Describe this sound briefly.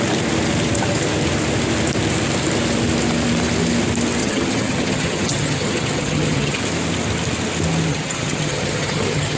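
Steady rain falling, an even patter.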